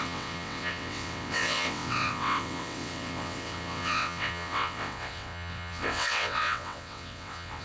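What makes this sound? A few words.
spatula and wok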